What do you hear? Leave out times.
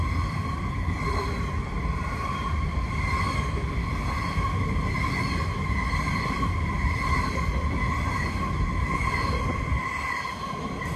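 Coal train hopper wagons rolling steadily past with a continuous high-pitched wheel squeal over the low rumble of wheels on the rails.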